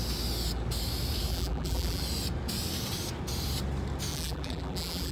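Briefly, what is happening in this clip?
Aerosol spray-paint can hissing in many short bursts with brief breaks between them, spraying a colour coat onto a guitar body.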